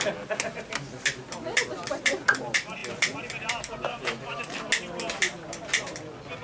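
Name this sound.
clapping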